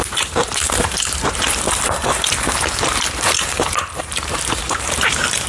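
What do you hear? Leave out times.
Close-miked eating of sticky braised pork trotters: a dense, irregular run of wet chewing, biting and mouth smacks, with gelatinous skin and meat pulled apart by gloved hands.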